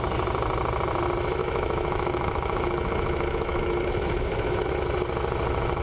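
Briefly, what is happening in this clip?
Yamaha motorcycle engine running steadily while riding at low road speed.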